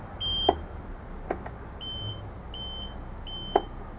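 Small buzzers wired to an electric scooter's turn indicators beeping in time with the flashing, showing the indicator is on: short high beeps about every 0.7 s, four in all with a pause after the first. Three sharp clicks come between the beeps.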